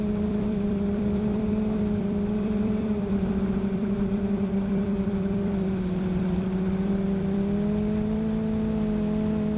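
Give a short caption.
QAV540G multirotor's electric motors and propellers humming steadily.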